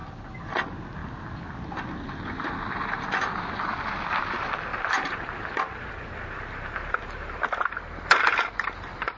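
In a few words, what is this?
water pump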